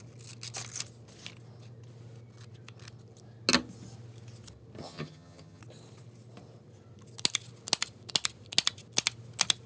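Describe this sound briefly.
Paper and card being handled, slid and rustled on a wooden tabletop, with a few louder swishes.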